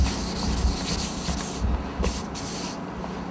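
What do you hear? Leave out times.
Hands smoothing a sheet of rolled fondant over a cake: soft rubbing strokes in a few long stretches, with short pauses between them.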